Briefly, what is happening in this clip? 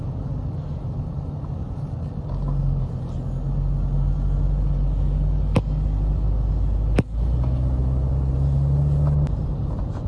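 Car cabin road noise while driving.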